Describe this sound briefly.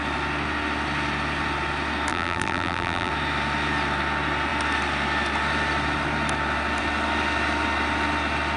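New Holland T6050 tractor's diesel engine running steadily while ploughing with a four-furrow Kverneland plough, with a thin high whine above the engine note.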